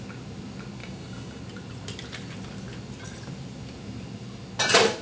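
Light rum poured from a bottle over ice in a tall Collins glass, a faint trickle with a few light ticks, then two loud, short clattering sounds near the end.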